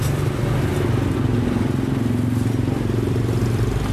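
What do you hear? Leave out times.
A motor vehicle engine running close by, a steady low hum, with street noise around it.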